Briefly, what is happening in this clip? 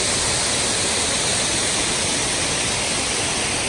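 Cummins Falls, a waterfall on the Blackburn Fork, pouring over its rock ledge, heard close up from the lip as a loud, steady rush of water.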